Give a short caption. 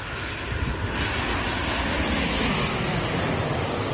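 Twin-engine jet airliner on final approach with its gear down, passing low overhead.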